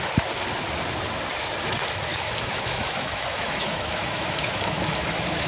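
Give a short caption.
Hail and rain pelting a concrete rooftop: a dense hiss of rain with many small ticks of hailstones striking.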